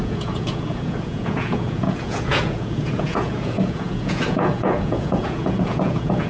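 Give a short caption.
Metal draw latch being screwed onto a wooden box with a hand screwdriver: scattered light clicks and knocks of metal on wood.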